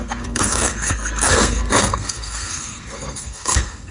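Fingernails picking and scraping at the paper seal tape on the end of a cardboard smartphone box, with short tearing rasps about one and a half and two seconds in, and a sharp tick just before the end.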